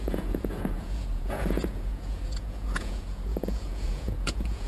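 Scattered small clicks and short rustles of hands handling small tools and wiring, over a steady low hum.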